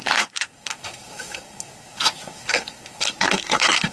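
Plastic cosmetic bottles and tubes clattering and tapping against each other and a plastic basket as they are packed into a drawer. The knocks come in two bunches, one at the start and a longer one a little over three seconds in.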